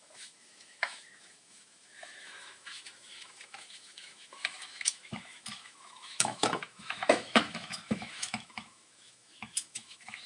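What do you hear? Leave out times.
Chainsaw parts being handled during hand disassembly: plastic housing and small metal pieces clicking and rattling.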